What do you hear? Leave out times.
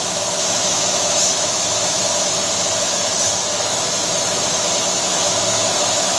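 Compressed-air spray gun hissing steadily as it sprays PU lacquer onto a wooden door, over a steady machine hum.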